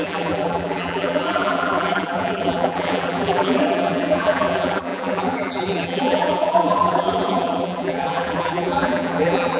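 Badminton rally: rackets strike the shuttlecock at irregular intervals, with shoes hitting the court, all echoing in a large hall.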